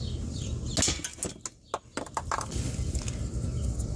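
Plastic push-pin retaining clip snapping out under a pry tool: one sharp crack about a second in, followed by a few lighter plastic clicks.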